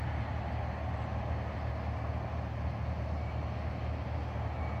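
Steady low rumble of idling truck engines, with an even hiss over it.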